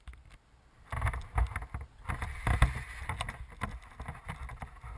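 Irregular muffled knocks and low rumbling from an RC boat's hull being handled, picked up by a camera mounted on its deck, with wind buffeting the microphone. The sounds start about a second in. No steady motor tone is heard.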